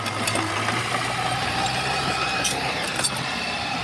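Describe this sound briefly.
Bulldozer's diesel engine running steadily, with repeated metallic clanking and rattling from the working machine.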